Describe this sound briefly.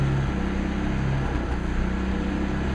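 Walk-behind snowblower's small gasoline engine running steadily as it clears snow, its pitch shifting a little under changing load.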